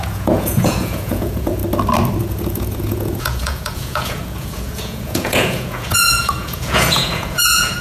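Plastic bottle, pump cap and spray-machine tank lid being handled: a few sharp clicks and knocks, then three short high squeaks of plastic rubbing on plastic in the second half.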